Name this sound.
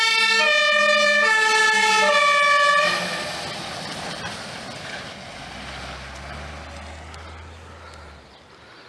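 fire truck siren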